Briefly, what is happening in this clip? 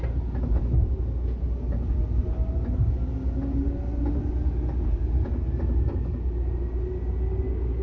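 Seibu 2000 series electric train heard from inside the car, pulling away and accelerating.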